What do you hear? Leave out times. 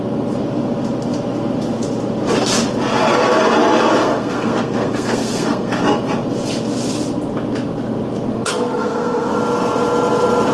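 Metal clinks and knocks of tools on the radial drill's head as the feed handle is taken out and refitted.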